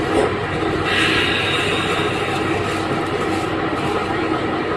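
Inside a KiHa 11 diesel railcar with its Cummins engine running steadily, a constant hum under the noise of the car, with a brief hiss about half a second in.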